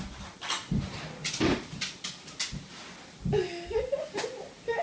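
A few light knocks and taps, then about three and a half seconds in a baby's short rising vocal sound, repeated briefly near the end.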